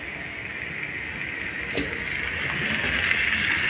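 Food sizzling in hot oil in a miniature clay cooking pot, a steady hiss that grows slowly louder, with a single sharp click about halfway through.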